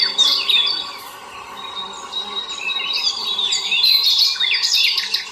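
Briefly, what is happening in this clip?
Several songbirds chirping and singing in short repeated phrases, over a steady insect buzz.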